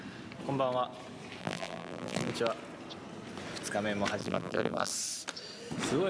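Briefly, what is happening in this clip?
A man speaking Japanese in short phrases, with a few small clicks in the background.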